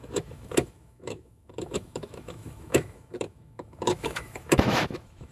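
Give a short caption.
Irregular metallic clicks and scrapes of a hand tool tightening a nut onto a tail light mounting stud inside a car's trunk.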